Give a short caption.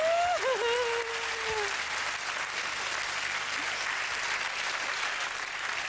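A woman lets out a high, rising wail of exaggerated mock crying.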